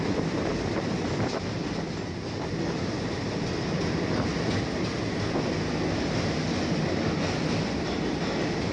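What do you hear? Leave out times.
Passenger train running through a tunnel, with a steady, echoing rumble of wheels on the rails.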